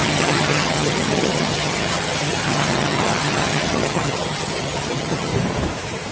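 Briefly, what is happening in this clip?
Large sea waves breaking and washing in: a loud, continuous rushing noise with a low rumble that slowly fades.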